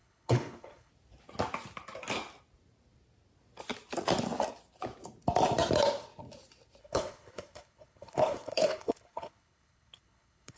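Hands handling a plastic cup: squeezing, crinkling and clicking it in a series of short bursts, the loudest about five and a half and eight and a half seconds in, then a single small click.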